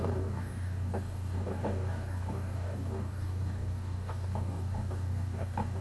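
A steady low hum throughout, with faint scattered taps and rustles as fingers press and spread cookie dough on a plate.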